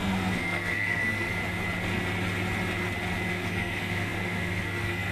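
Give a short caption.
Electric mixer grinder running steadily with a high whine, its steel jar grinding mint chutney.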